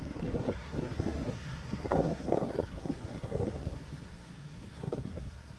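Wind buffeting the microphone in irregular gusts, loudest around the middle.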